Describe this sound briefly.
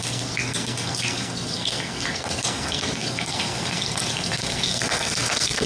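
Flat shrimp meatball patties frying in hot oil in a stainless steel pan, with a continuous crackle and frequent sharp spits.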